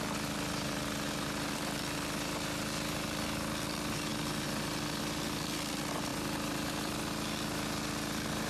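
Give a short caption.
Handheld power tampers running steadily as they pack ballast stone down under concrete sleepers at a railway switch, a continuous mechanical drone.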